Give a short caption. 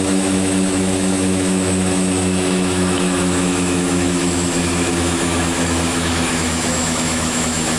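Twin turboprop engines and propellers heard inside the cockpit during the landing rollout.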